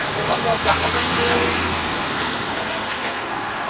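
City street traffic with a motor vehicle's low engine hum that swells in the first two seconds and then fades, with people's voices talking over the traffic noise.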